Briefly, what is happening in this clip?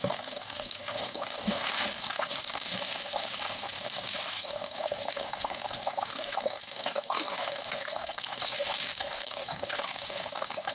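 Water running or pouring in a steady stream.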